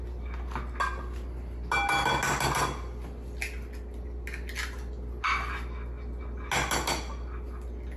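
Eggs being tapped against the rim of a bowl and cracked open: two quick runs of sharp clicks and taps, about a second apart from start to end of each, with a single tap between them.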